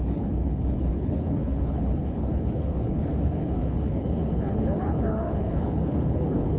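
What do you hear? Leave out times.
Milan Metro train running into the station: a loud, heavy rumble as the train comes in along the platform, with whines falling in pitch as it slows.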